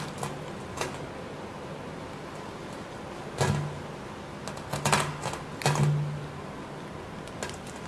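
Hands squishing and folding a big mass of mixed slimes, floam with foam beads among them, in a stainless steel bowl: irregular wet clicks, pops and crackles, with louder bursts about three, four and a half and five and a half seconds in.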